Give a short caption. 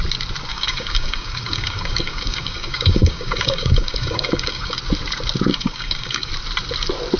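Underwater sound while snorkelling over a coral reef: water moving and gurgling under a steady crackle of small clicks.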